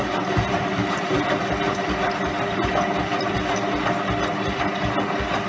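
Front-loading washing machine running a wash: a steady motor hum with water sloshing in the turning drum and irregular low thuds.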